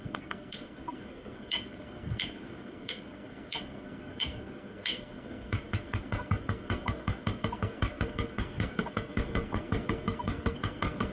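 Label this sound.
practice pad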